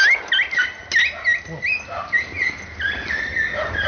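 A dog that has just been shot yelps in a quick run of short, high cries, then whines steadily from about three seconds in.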